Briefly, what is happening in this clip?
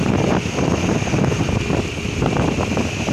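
Wind rushing over the microphone of a moving motorcycle, with the motorcycle's road noise underneath.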